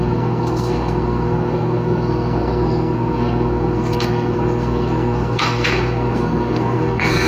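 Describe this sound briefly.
Frigidaire over-the-range microwave oven running with a steady hum.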